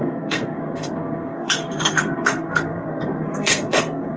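A series of light, sharp clicks and taps from things being handled at a kitchen counter, about ten of them and irregularly spaced. The loudest two come close together about three and a half seconds in, over a faint steady hum.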